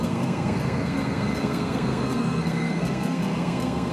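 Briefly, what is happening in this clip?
A DEWALT 2000-watt hot air gun running steadily, its fan motor humming and blowing a rush of hot air onto a PVC pipe to soften it for bending.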